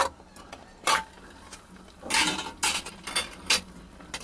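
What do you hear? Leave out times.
Metal ladle knocking and scraping against a metal cooking pan while stirring a liquid curry.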